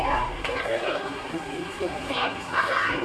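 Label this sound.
children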